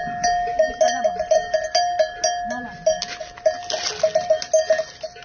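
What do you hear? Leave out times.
Metal bell on a grazing cow's collar clanking in quick, irregular strokes as she crops grass, with soft rustling of the vegetation between the clanks.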